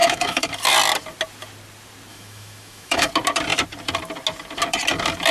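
Spoon scraping and clinking against the inside of a tin can, getting out the last of the food: a run of small clicks and scrapes, a pause of about a second and a half, then a quicker run of clicks.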